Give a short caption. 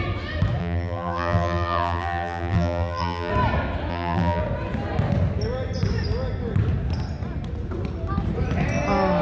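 Basketball dribbled on a hardwood gym floor, with thuds echoing in a large gym, over the chatter of spectators.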